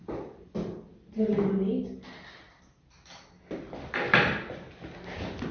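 A few light knocks and clatters of objects being handled and set down on a table, with a short stretch of indistinct speech about one and a half seconds in. The loudest clatter comes a little past four seconds.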